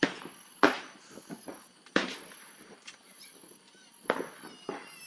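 Firecrackers going off, about five sharp bangs spread irregularly over a few seconds, each dying away quickly.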